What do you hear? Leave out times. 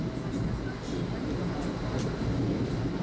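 Steady rumble of a 1982 Comet IIM passenger coach running at speed, heard from inside the car: wheels on the rails with a few faint, scattered clicks.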